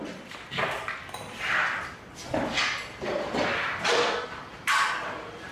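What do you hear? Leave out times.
Plasterboard being measured and cut on a stack of sheets.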